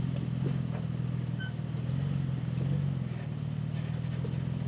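Engine of an off-road SUV crawling at low speed, a steady low engine note that swells a little about two to three seconds in, with a few light knocks.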